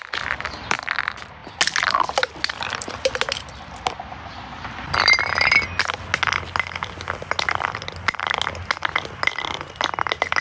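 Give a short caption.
Glass bottles breaking and clinking: many sharp cracks and clinks of glass, with a ringing glass tone between them.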